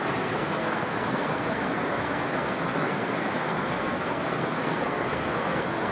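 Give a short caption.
Water rushing steadily over the rocks of a forest waterfall and stream: an even, unbroken rush.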